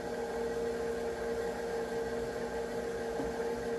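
Electric stand mixer running steadily, its wire whisk beating cake batter in a stainless steel bowl; a steady motor hum and whine.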